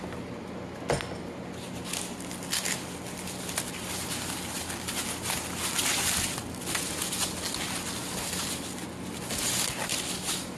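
The thin white plastic wrapping of a new fuel pump rustling in bursts as it is pulled off by hand, with a few sharp handling clicks. A steady low hum runs underneath.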